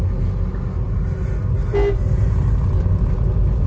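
Cabin noise of a Tata Altroz hatchback on the move: a steady low rumble of its turbo-diesel engine mixed with road noise, which is plainly noticeable inside the car. A short horn toot sounds about halfway through.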